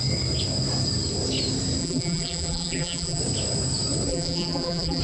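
Steady high-pitched drone of insects, crickets or cicadas, holding two even tones throughout, with a few faint short chirps over it.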